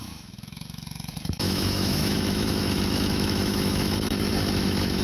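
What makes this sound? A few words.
tractor engine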